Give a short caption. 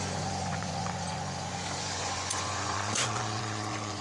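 A vehicle engine running steadily close by.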